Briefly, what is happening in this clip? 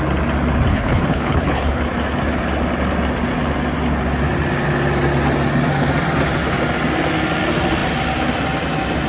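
Volvo ECR88D compact crawler excavator's diesel engine running steadily as the machine travels and turns on its tracks, with clattering from the running gear and a few sharp clicks.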